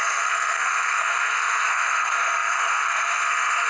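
Sound decoder of a Trix H0-scale DB V90 (class 290) diesel locomotive model playing a steady diesel engine running sound through the model's small speaker. The sound is thin, with almost no bass.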